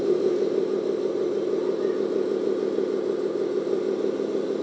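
Remote-control JDM-196 road-rescue tow truck driving slowly with a load on its flatbed, its drive making a steady, even engine-like hum.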